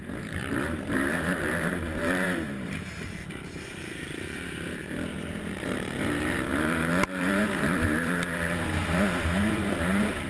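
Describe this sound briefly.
250-class motocross bike engine, heard from the rider's helmet, revving up and dropping back again and again as the rider works the throttle and shifts.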